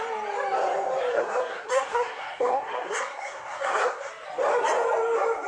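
Several dogs howling and yelping at once, with overlapping, wavering cries that rise and fall in pitch.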